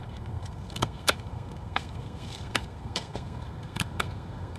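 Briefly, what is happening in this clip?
Knife carving a point on a rhododendron stick.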